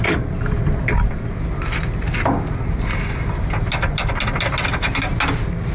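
Hand wrench tightening bolts on the upper SumoSpring mount under the RV's front frame: metal clicks and knocks, with a quick run of ratchet clicks about three and a half seconds in.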